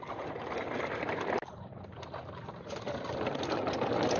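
Plastic toy trucks rolling along a rough concrete path, their wheels and bodies rattling steadily, with a short drop about one and a half seconds in before it builds again.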